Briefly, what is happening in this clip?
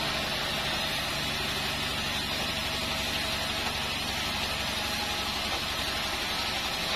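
Sawmill bandsaw, a Pandan 36, running steadily as it saws a wadang log into beams. A few short sharp knocks sound here and there.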